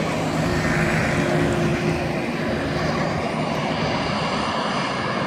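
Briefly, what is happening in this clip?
Airbus A319 airliner whining steadily while it is pushed back by a tug.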